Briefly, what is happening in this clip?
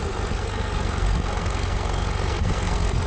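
Old tractor's diesel engine working hard under load as it pulls a heavily loaded sand trolley out of soft sand.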